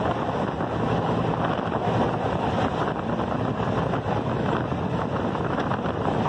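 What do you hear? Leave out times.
Running noise of a moving train: a steady, loud rush of wheels on rail and wind against the microphone.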